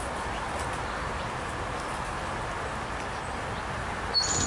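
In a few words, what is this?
bird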